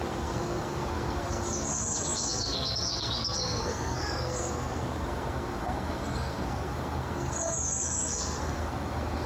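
A songbird sings two high phrases of quick down-slurred notes. The first starts about one and a half seconds in and lasts about two seconds, and a shorter one follows near the end. Both sit over a steady low background hum.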